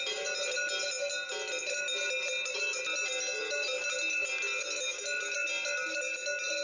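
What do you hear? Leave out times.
Many cowbells on a walking herd of cows ringing together in a continuous jangle of different pitches.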